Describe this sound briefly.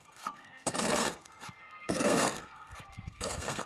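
Steel shovel scooping and turning a dry mix of gravel, sand and cement.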